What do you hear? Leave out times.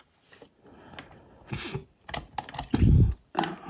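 A dimple pick working the pins inside an ABS Avocet pin-in-pin dimple lock cylinder.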